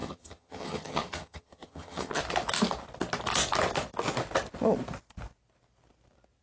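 Clear plastic packaging crinkling and clicking as small doll accessories are unwrapped by hand, a dense run of rustles and clicks that stops about five seconds in.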